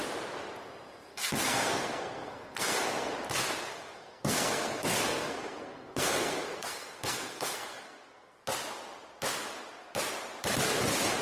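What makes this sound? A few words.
train; gunshots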